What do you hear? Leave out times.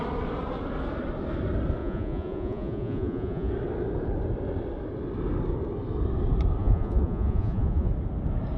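Pilatus PC-21 trainer's single PT6A turboprop engine and propeller droning as the aircraft flies past with its gear down.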